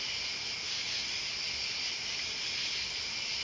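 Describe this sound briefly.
Crickets and other night insects calling in a steady, continuous chorus.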